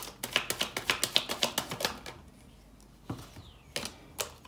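A deck of tarot cards being shuffled by hand: a quick run of card clicks and slaps, about six a second, for the first two seconds, then a few single taps of cards.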